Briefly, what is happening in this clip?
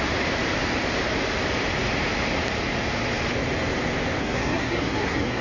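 Steady, unchanging rushing background noise of a repair shop.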